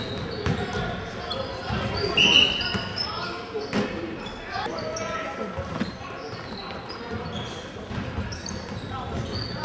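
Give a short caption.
Basketballs bouncing on a hardwood gym floor during a game.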